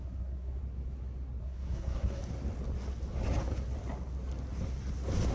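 Steady wind buffeting on the microphone, with louder rustling of a nylon rain jacket and fishing gear being handled close to the mic twice: once about three and a half seconds in and more strongly near the end.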